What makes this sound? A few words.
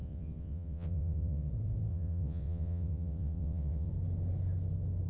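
rumble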